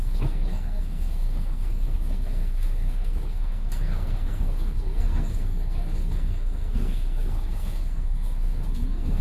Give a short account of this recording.
inside the Trains, Sony PCM D50 + Soundman OKM II